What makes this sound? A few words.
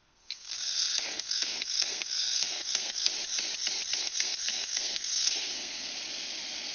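aerosol spray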